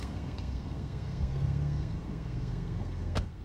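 A car's rear door being shut once, a single sharp clunk near the end, over a low steady rumble.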